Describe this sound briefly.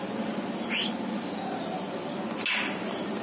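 Steady high-pitched insect chorus that drones on unbroken.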